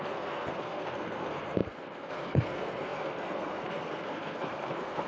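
River water rushing over shallow rapids, a steady wash of noise. Two loud thumps about a second apart fall just past the middle, with a softer one near the end.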